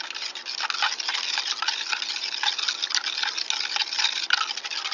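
A utensil stirring a watery black manganese dioxide slurry in a glass beaker, with quick, continuous scraping and clinking against the glass. The stirring dissolves the soluble salts out of the battery paste.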